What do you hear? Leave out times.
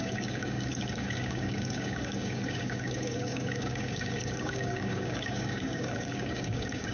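Aquarium filter and air bubbles: water bubbling and splashing steadily, with a faint steady hum underneath.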